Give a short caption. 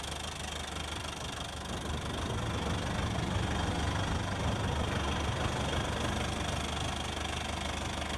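Turbocharged diesel engine of an aircraft towing tractor idling steadily, heard close at the open engine compartment.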